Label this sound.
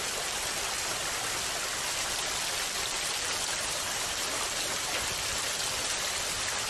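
rain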